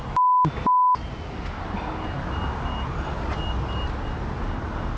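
Three short censor bleeps in the first second or so, each blanking out all other sound, then the steady low rumble of a stopped motorcycle idling amid road noise.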